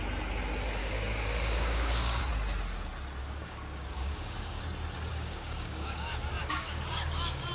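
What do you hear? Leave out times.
Heavy diesel truck engines running with a deep, continuous rumble as loaded trailer trucks work on a steep climb.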